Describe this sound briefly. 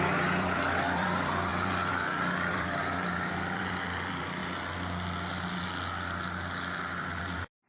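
Diesel train running along a station platform.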